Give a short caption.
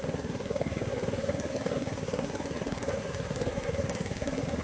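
Predator 224 single-cylinder engine running steadily at idle.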